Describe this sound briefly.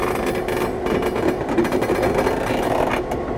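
Slow train of flat wagons and a DBR class diesel locomotive rolling past at close range, its wheels clicking and clanking over the rails, with a steady mechanical run underneath.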